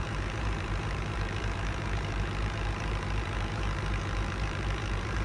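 Fiat 640 tractor's diesel engine running steadily with a regular low throb about three or four times a second, under a steady rush of noise from the thresher it drives.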